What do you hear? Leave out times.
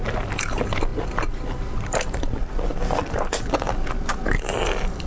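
Close-miked eating: wet biting and chewing of sauce-coated meat, with frequent short, sharp sticky clicks and mouth smacks.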